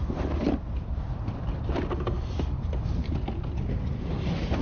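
Steady wind rumble on the microphone, with the rustle and knock of cardboard board-game boxes being lifted and shuffled in a tray.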